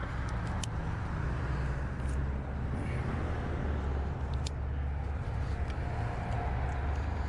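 Steady low drone of motor-vehicle engine and road noise, even in level throughout, with a few light clicks.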